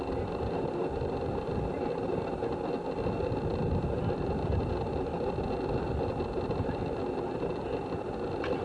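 A steady low rumble, with one sharp pop about eight seconds in: a pitched baseball smacking into the catcher's mitt.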